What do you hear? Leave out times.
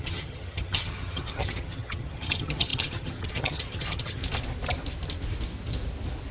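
Light crackling and clicking from macaques handling a plastic snack wrapper and fruit husks, with a steady low rumble underneath.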